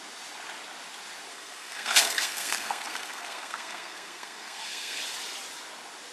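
An Asian elephant working wet mud with its trunk and foot: one loud wet splat a little under two seconds in, a few smaller splashes after it, and a softer hiss of mud a few seconds later, over a steady outdoor hiss.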